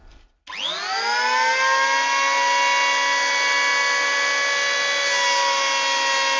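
Electric hand planer switched on: its motor and cutter head whine up to speed in about a second, then run steadily at full speed. A brighter hiss joins about four and a half seconds in as a board is pushed under the cutter.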